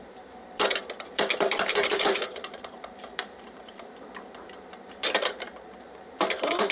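Rattling and clattering of small hard objects being handled. There is a click about half a second in, then a longer rattle, and two shorter spells near the end.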